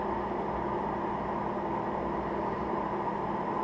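Steady mechanical hum with a constant low tone, unchanging throughout.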